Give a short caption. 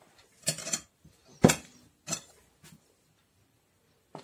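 A metal spoon knocking and scraping against a stainless steel salad ring mold, in a series of short irregular clicks and knocks.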